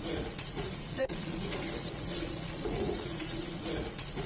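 Diced potatoes sizzling in oil in a non-stick kadai as a wooden spatula stirs and scrapes them while they roast. One short click about a second in.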